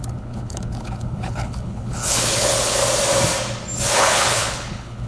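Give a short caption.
Plastic air intake tube and its rubber bellows coupler rubbing and scraping as the tube is twisted and wiggled loose from its fittings by hand.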